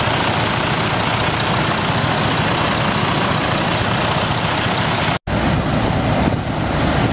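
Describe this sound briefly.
2014 Freightliner Cascadia semi truck's Detroit Diesel DD15 six-cylinder diesel running, a loud steady noise.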